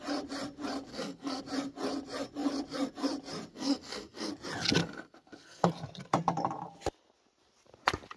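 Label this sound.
hand saw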